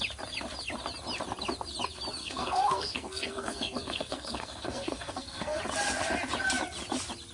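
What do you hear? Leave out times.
Chickens clucking as they feed, with short calls scattered through a dense, rapid patter of beaks pecking at grain in a tray.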